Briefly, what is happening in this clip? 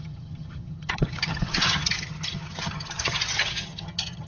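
Footsteps and small clinks and knocks of handled gear while someone moves over granite jetty boulders, over a steady low rumble.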